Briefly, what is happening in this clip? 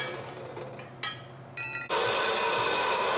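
A 14-inch abrasive cut-off saw cutting through a steel exhaust pipe.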